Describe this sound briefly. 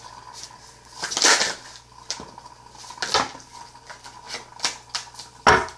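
Arcanum Tarot deck being shuffled by hand.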